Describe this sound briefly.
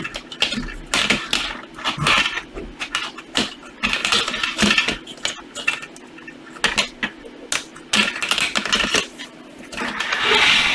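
LEGO Technic plastic pieces clicking and rattling irregularly as they are handled and pushed into place.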